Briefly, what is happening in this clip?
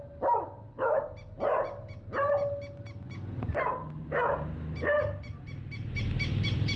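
Beagle barking again and again in short clusters at a moving toy dog, a few barks drawn out into a brief held bay.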